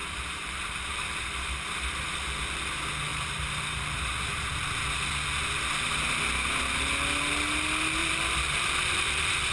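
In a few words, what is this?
car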